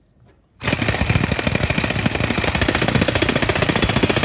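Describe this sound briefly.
Air impact wrench running with a rapid, steady hammering, tightening the rear output flange nut on the transfer case.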